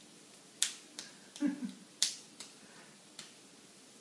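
A baby clapping its hands, about six sharp, irregular claps spread over a few seconds, with a short baby vocalisation near the middle.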